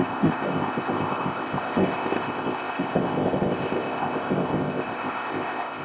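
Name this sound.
vehicle horn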